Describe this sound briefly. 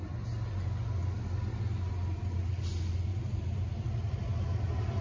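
An approaching freight train's diesel locomotives rumble, growing louder as they near.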